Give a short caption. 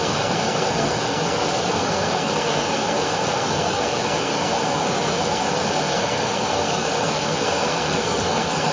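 Steady, even rushing noise with no separate events.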